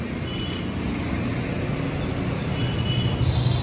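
Steady low background rumble, with faint brief high-pitched tones about half a second in and again near the end.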